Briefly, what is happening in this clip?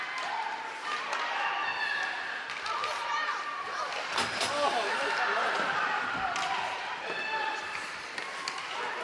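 Ice hockey game sounds: spectators' voices shouting and calling out, with sharp knocks of pucks and sticks against the boards.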